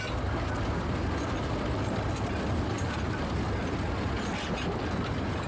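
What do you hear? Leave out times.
The 1924 two-foot-gauge steam locomotive Wee Georgie Wood running steadily, heard close up from its footplate: a continuous clatter of wheels on the rails with many small clicks and knocks.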